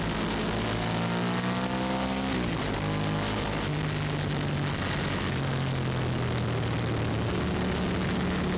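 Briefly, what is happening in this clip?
Sport motorcycle engine heard from on board the bike, accelerating and shifting through the gears: its pitch climbs, drops at each shift and climbs again, several times. Steady wind rush runs under it.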